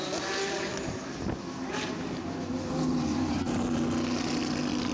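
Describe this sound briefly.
GT race cars' exhaust at racing revs, the engine pitch climbing and dropping again and again as cars accelerate, shift and pass.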